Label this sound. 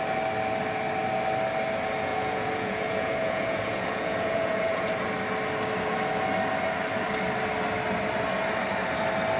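model train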